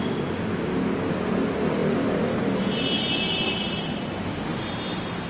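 Steady background rumble of road traffic, with a brief high-pitched squeal about three seconds in.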